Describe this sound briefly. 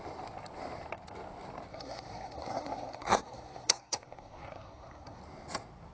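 Rustling and footsteps of a person moving through dry grass.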